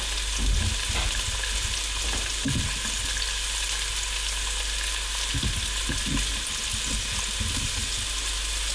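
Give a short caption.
Chopped onion, garlic, red pepper and tomato sizzling in hot olive oil in an aluminium saucepan on a high heat: a steady sizzle with scattered crackles and a few sharper pops. This is the vegetables starting to sauté.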